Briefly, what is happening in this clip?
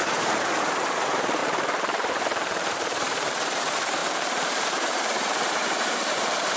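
Turbine helicopter running on the ground with its rotor turning: a steady rushing noise under a high, constant turbine whine.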